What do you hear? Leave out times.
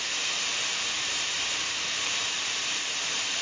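A steady, loud hiss with a few faint knocks.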